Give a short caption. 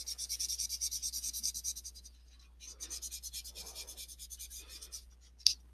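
Yellow felt-tip marker colouring in on paper.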